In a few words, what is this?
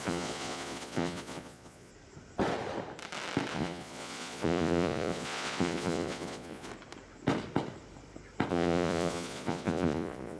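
fireworks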